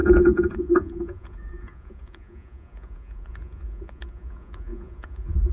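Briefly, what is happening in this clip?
Road traffic on a wet street.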